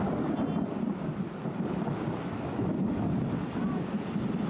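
Heavy rain pouring down on a road, with a loud, steady low rumble running under it.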